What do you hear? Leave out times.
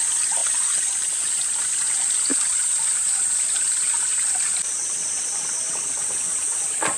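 Steady high-pitched insect chorus.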